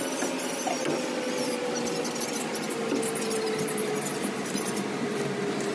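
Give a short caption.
Panels of a plastic cube-style wardrobe knocking and clicking as they are handled and fitted.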